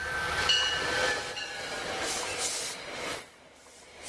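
Metro-North passenger train coaches rolling past on the rails, wheels clicking over the track, with brief high-pitched squeals in the first second or so. The noise drops for a moment about three and a half seconds in, then picks up again.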